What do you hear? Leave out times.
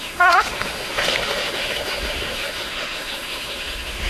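Ruddy shelducks giving short nasal honking calls.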